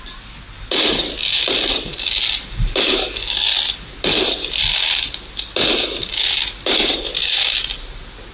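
Fireworks bangs played back through a phone's small speaker: a run of sharp reports starting about half a second in, one every second or so, each trailing off in crackle. They sound thin and tinny, with no low end.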